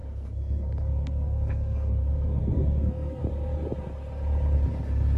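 Modified Jeep Wrangler's engine running at low revs as it crawls slowly toward the camera, a steady deep rumble with a steady whine over it, growing a little louder near the end as it comes closer.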